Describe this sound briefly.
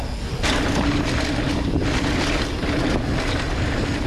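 Mountain bike riding fast down a dirt flow trail: wind buffeting the camera microphone, with tyre roar and bike rattle on the dirt and a steady low hum.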